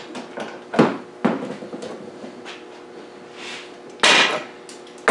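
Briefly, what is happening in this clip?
Cordless impact driver driving screws into oak face-frame joints, in short powered runs.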